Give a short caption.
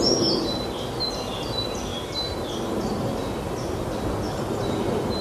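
Small birds singing and chirping.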